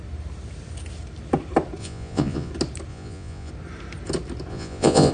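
Scattered small clicks and taps of hands handling wires and a soldering iron on a desk, over a low room hum; the loudest is a sharp double knock about four and a half seconds in.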